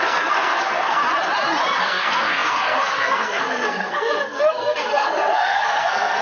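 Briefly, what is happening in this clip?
Audience laughing, many voices at once in a continuous, unbroken wave of laughter.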